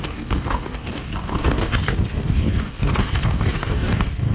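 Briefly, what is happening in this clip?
Wind buffeting an action camera's microphone over the rolling and rattling of a downhill mountain bike on a dirt trail.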